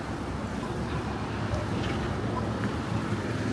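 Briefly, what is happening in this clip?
Steady street traffic noise from cars passing on a busy road, with engine hum, and the voices of passers-by mixed in.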